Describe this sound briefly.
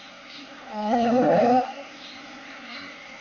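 A ewe in labour bleating.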